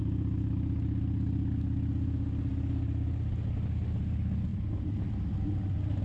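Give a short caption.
A road vehicle's engine running steadily under way.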